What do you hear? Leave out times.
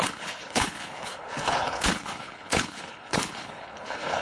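Gunshots from a long gun fired in strings during a 3-gun stage run.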